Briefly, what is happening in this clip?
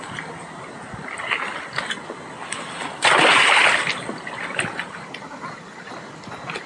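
Water lapping and sloshing at the edge of a lake, in uneven surges.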